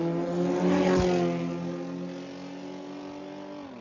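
Two race cars at full throttle pass close by, one of them powered by a Toyota 2GR V6, with the loudest moment about a second in. Their engines run on at a steady high note and fade into the distance, and the pitch drops sharply near the end.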